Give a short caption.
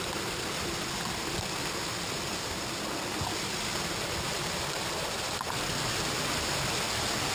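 River whitewater rushing over rock shoals.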